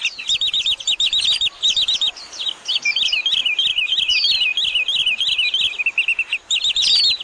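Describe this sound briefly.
Caged songbirds in an aviary chirping.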